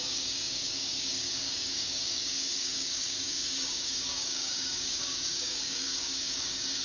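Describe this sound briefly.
Shinano Railway 115 series electric train standing at the platform: a steady high hiss over a low, even hum, with no change in pitch or level.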